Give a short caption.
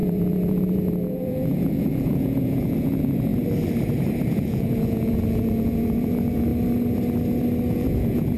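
Sport motorcycle engine running at highway speed under heavy wind rush on a helmet-mounted camera, the engine note changing pitch a few times with short dips in level.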